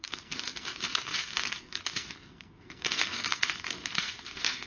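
Clear plastic strip of sealed diamond-painting drill bags crinkling as it is handled and turned over. There is a short lull about two and a half seconds in.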